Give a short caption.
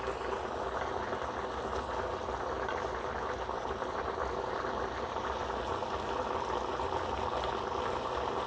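Shallow water with a little cooking oil bubbling steadily at a boil in a frying pan, par-boiling chive dumplings before they are pan-fried.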